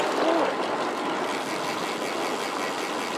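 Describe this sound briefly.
Wind rushing over a helmet-mounted action camera and road traffic passing on a busy highway while riding a road bike.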